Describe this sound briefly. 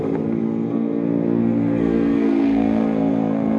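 Motorcycle engine running while riding.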